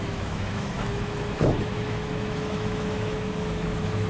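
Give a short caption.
Outdoor road traffic noise, a steady low rumble.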